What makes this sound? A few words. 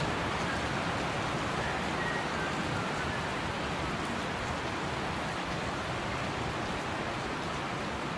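rain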